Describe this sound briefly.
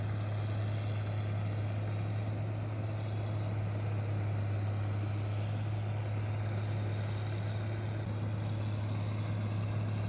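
A steady, unchanging low machine hum with a constant pitch, with no revving or pauses.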